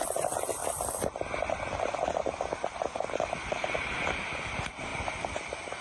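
Muddy floodwater rushing along a street: a steady rush with many short splashes and knocks.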